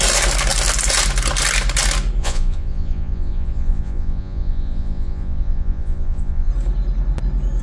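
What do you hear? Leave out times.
Steady low hum with intermittent crackling and rustling as fingers press into oiled dough in a parchment-lined baking pan, the paper crinkling.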